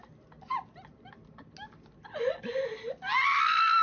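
A person's scream of disgust at a foul-tasting jelly bean. The first two seconds hold only faint mouth and voice sounds. About two seconds in, a drawn-out vocal sound breaks into a loud, high-pitched scream rising in pitch near the end.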